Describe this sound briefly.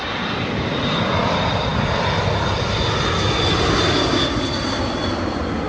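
Jet airliner on low final approach passing right overhead.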